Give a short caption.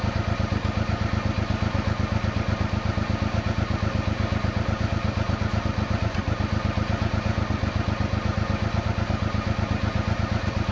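1992 Honda XRV750 Africa Twin's V-twin engine idling steadily, with an even exhaust beat and no revving.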